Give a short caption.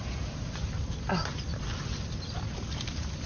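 Bell pepper plant leaves rustling as a hand moves through them, with soft ticks, over a steady low rumble.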